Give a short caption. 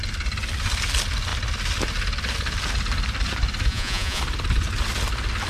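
Wind buffeting the microphone: a heavy, uneven low rumble with a hiss over it.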